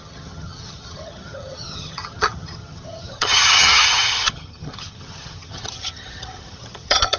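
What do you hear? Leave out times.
A dove.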